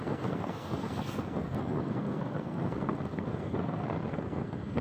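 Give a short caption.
Steady wind rushing over the microphone of a moving vehicle, mixed with the vehicle's running noise.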